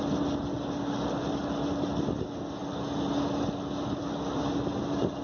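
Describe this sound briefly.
Pressure washer motor running steadily while its lance sprays water onto an air-cooled chiller's finned condenser coil: a constant hum under the hiss of the spray.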